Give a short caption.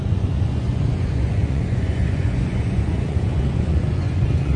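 Road traffic: a steady low rumble of vehicle engines.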